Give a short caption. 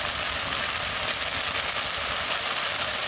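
Spice paste sizzling as it fries in mustard oil in an aluminium kadai, stirred with a metal spatula: a steady frying hiss.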